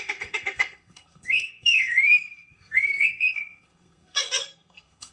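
Alexandrine parakeet calling: a buzzy, rapidly pulsed call for about a second, then a run of whistled notes that glide up and down, and a short harsh squawk near the end.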